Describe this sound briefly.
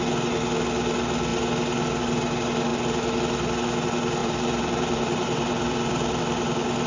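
Steady mechanical whir of a film projector running, a constant hum with even hiss and no change.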